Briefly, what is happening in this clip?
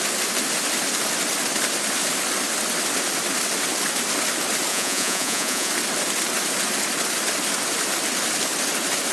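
Small waterfall plunging onto rocks, heard close up: a loud, steady rush of falling water, mostly hiss with little deep rumble, unchanging throughout.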